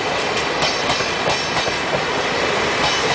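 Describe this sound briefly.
A departing steam-hauled train of old passenger coaches rolling past, its wheels clattering over the rail joints with a dry metallic ringing and squeals.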